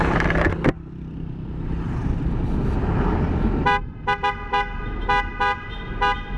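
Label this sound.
vehicle horn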